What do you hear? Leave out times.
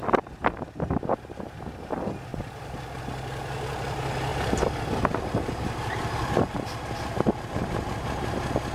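The Cummins 855 inline-six diesel of a 1980 International TransStar II cab-over grain truck idling steadily.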